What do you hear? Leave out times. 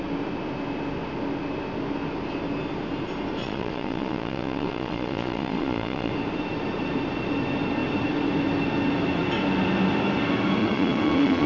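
Electric push-pull train of double-deck coaches pulling out of an underground station and rolling past, growing steadily louder.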